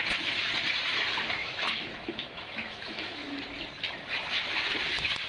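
Cave stream running steadily through a flooded passage, with a few sharp clicks and knocks over it.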